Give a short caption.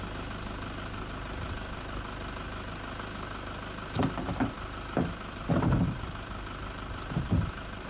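Wind buffeting the microphone: a steady rumble with gusts.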